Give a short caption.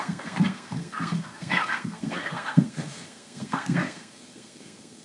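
A dog growling in short, broken spells as she spins chasing her own tail.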